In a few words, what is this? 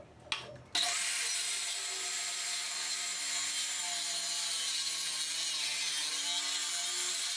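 circular saw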